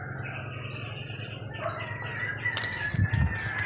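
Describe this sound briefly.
A rooster crowing faintly, with small birds chirping.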